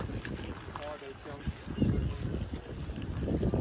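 Wind buffeting the microphone in uneven low gusts, with people's voices faintly heard.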